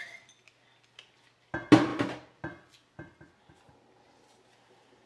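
Kitchenware clatter: a silicone spatula scraping chili crisp out of a glass jar over a stainless steel mixing bowl, then a loud cluster of knocks about two seconds in and a few lighter taps after.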